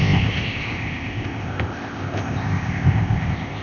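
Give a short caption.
A car driving past.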